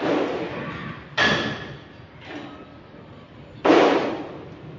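Thin galvanized iron sheet banging three times as it is worked, each bang sudden and fading over about a second; the last, near the end, is the loudest.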